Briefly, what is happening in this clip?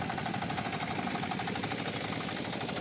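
Two open, deck-mounted engines of a jukung outrigger fishing boat running steadily under way, a fast, even knocking that keeps one speed.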